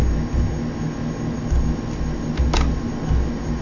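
Computer mouse clicking twice, sharp and brief, about a second apart near the end, over a low steady hum of room noise.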